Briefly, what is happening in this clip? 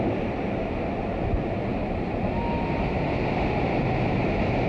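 Ocean surf breaking and washing up a sandy beach: a steady, low rush of waves.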